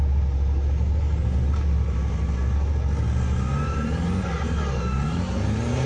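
Off-road 4x4's engine revving in a mud hole, its pitch rising and falling several times over a steady low rumble.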